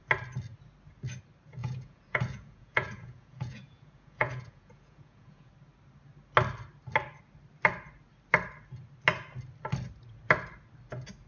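A large kitchen knife chopping peeled raw prawns on an end-grain wooden cutting board: separate sharp knocks of the blade on the wood, about two a second, with a pause of about two seconds midway.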